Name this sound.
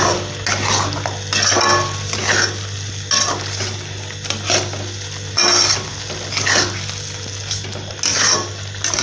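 spoon stirring pot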